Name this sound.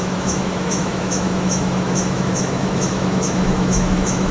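cricket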